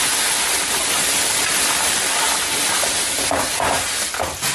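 A clear plastic bag rustling and crinkling as it is pulled off an electric teppanyaki grill and crumpled up by hand, with a few sharper crackles about three and a half seconds in.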